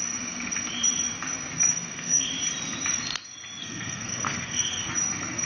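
A Leatherman ARC multi-tool being worked in the hands, its knife blade pivoting and snapping. There are metal clicks and short faint squeaks over light rubbing, with the sharpest click about three and a half seconds in and another near the end.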